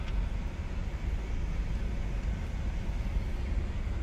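Inside a moving car: steady low rumble of the engine and tyres on the road.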